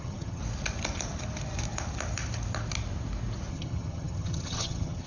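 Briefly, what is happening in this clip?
Rabbit biting a cardboard toilet-roll tube.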